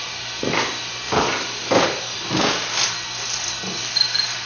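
A run of about eight thuds, roughly two a second, over a steady low hum.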